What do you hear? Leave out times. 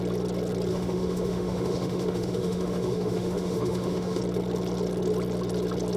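Aquarium water trickling steadily over a constant low hum.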